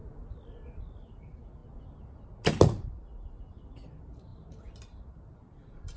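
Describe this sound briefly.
A 64-inch Junxing Pharos II F261 recurve bow.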